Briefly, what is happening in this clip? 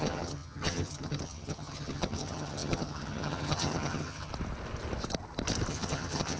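Mountain bike clattering down a packed-dirt forest trail at speed: tyres rolling over the bumps, with chain, frame and fork rattling in a dense run of knocks over a steady low rumble.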